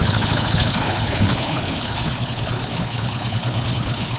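Datsun 120Y's 1.2-litre A12 four-cylinder engine idling steadily.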